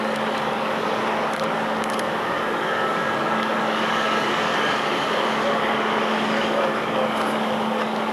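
Steady drone of a departing cruise ship's machinery and funnel exhaust heard across the harbour: a constant hum over a broad, even rushing, with a few faint ticks.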